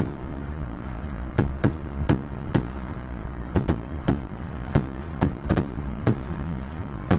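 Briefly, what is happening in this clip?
Fireworks from a public display.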